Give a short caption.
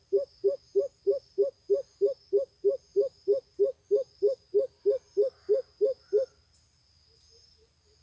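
Greater coucal calling.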